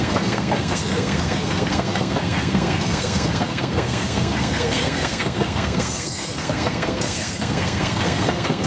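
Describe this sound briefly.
Loaded covered hopper grain cars rolling past: steel wheels clicking over rail joints in a steady rumble, with brief high-pitched wheel squeals now and then.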